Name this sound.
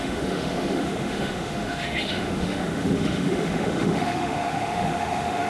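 level crossing alarm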